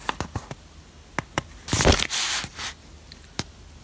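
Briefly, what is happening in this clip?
Paper pages of a notebook being flipped and rustled, with small knocks and clicks of handling on a desk.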